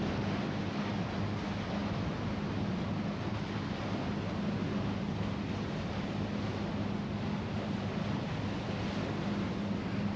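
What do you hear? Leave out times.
Steady rush of sea water and wind past the bow of the moving Garinko-go icebreaker ship, over a constant low drone from the ship's engine.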